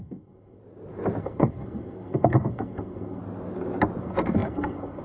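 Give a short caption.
Scattered knocks and taps on a plastic fishing kayak as a freshly caught buffalo fish is handled beside the hull.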